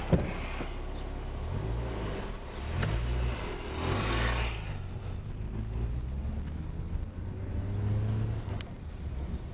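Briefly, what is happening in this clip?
Motor vehicle running with road and wind noise.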